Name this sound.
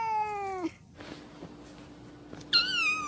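cat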